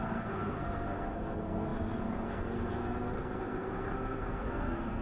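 Yamaha R15M's single-cylinder engine running at a steady cruise, its pitch drifting slightly, with heavy wind rushing over the microphone.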